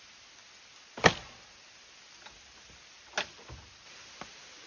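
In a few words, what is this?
knocking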